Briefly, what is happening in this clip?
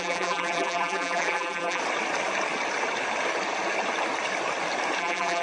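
Spring-fed forest stream running over rocks: a steady, unbroken rush of water.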